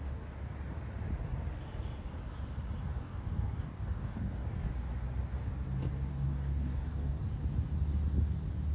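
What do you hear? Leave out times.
Steady low rumble of street traffic passing by, mixed with wind buffeting the microphone.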